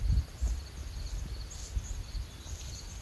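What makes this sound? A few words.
insects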